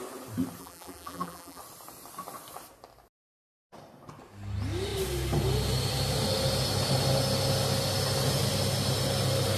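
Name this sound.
motor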